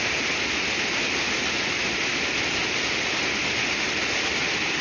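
Fast mountain creek running high, rushing over boulders in white-water cascades: a steady, unbroken roar of water.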